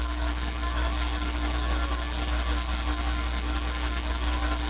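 Steady electrical mains hum with a constant hiss; nothing starts or stops.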